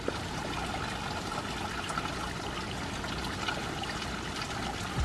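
A small trickle of water running down a mossy rock face onto stones, a steady splashing with many little drips.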